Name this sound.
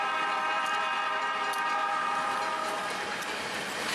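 train horn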